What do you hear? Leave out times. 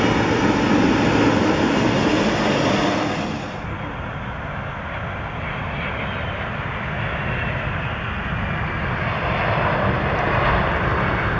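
Boeing 777-300ER's twin GE90 jet engines running loud as the airliner rolls past on the runway, a dense rush with a high whine.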